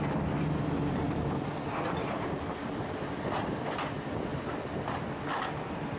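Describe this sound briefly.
Komatsu hydraulic excavator's diesel engine running under load as it digs and swings soil into a dump truck.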